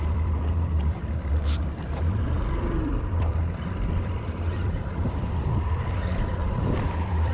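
A boat's outboard motor running steadily in reverse, a low drone with a faint whine above it.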